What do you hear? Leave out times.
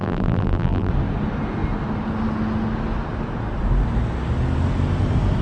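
Wind buffeting the microphone over a steady low rumble of road and traffic noise from travelling along a road.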